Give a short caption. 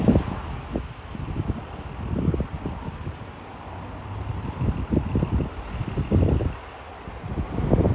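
School bus engine running as the bus pulls up and stops.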